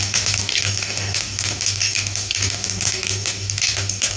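Whole spices, crushed cinnamon and fennel seeds, crackling in hot oil in an aluminium kadai: quick irregular pops and clicks as they fry.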